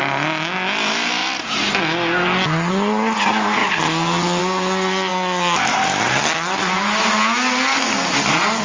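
Race car engines revving hard, pitch rising and falling repeatedly with throttle and gear changes, with tyre squeal as the cars slide through corners. About five and a half seconds in, a second car's engine abruptly takes over.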